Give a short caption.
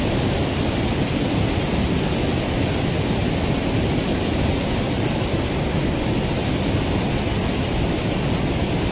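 Steady rush of fast-flowing stream water, an even, unbroken noise.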